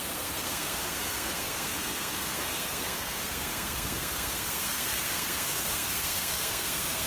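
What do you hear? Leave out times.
Cyclone-force wind and heavy rain making a steady, loud rushing noise.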